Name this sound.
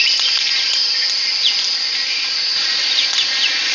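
insect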